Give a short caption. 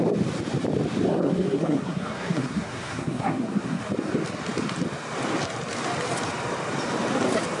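Outdoor city ambience: a steady rush of wind on the microphone mixed with traffic noise, with voices of passers-by now and then.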